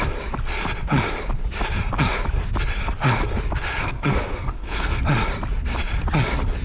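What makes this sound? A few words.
running footsteps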